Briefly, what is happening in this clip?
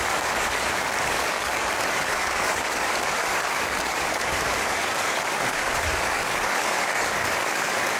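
Concert-hall audience applauding steadily after an orchestral and vocal performance.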